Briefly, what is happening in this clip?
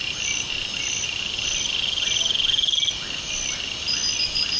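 Night insects chirping.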